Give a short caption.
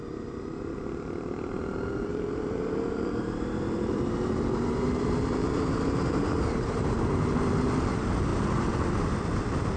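1998 Honda VFR800's V4 engine accelerating.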